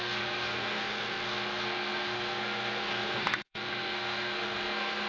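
Steady machine hum with a broad hiss, a low even drone with several tones stacked above it, cutting out for a moment about two thirds of the way through.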